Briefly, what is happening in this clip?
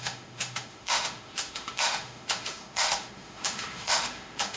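Plastic push-button keys of an old blender's switch bank being pressed one after another.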